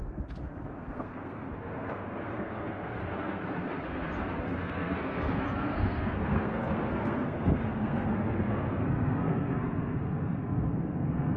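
Jet noise from the Snowbirds' formation of CT-114 Tutor jets passing overhead: a steady rushing rumble that grows gradually louder. A brief knock about seven and a half seconds in.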